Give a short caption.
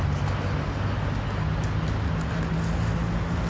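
Skateboard rolling on pavement over a steady low hum of street traffic.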